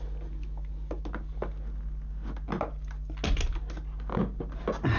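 Hard plastic clicking and scraping as a stuck post-motor filter is prised out of its plastic housing in a Dyson DC11 canister vacuum. The knocks come a few at a time and grow louder in the second half.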